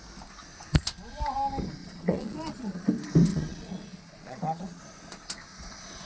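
Indistinct voices in short snatches, with a sharp click about a second in and fainter clicks later.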